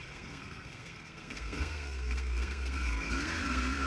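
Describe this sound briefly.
Honda CR250 two-stroke single-cylinder motocross bike engine running.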